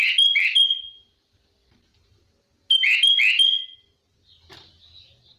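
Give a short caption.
Sooty-headed bulbul (kutilang) singing.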